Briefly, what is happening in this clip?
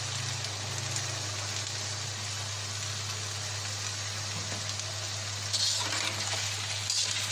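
Cubed potatoes and carrots sizzling steadily in hot oil in a wok, being lightly pre-fried.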